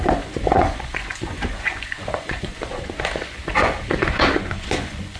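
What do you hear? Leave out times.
American pit bull terrier gnawing on a meaty bone, teeth crunching and cracking on it in irregular clicks.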